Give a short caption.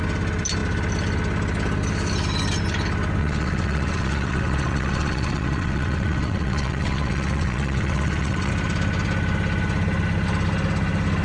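Steady mechanical hum.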